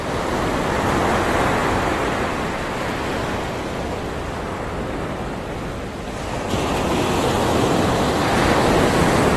新城村, Xincheng Township - Sound of the waves
Sound of the waves, The weather is very hot
Zoom H6 MS+Rode NT4